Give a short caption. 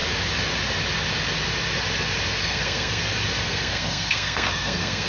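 Lampworking bench torch hissing steadily while glass is heated in the flame, with a few sharp clicks scattered through.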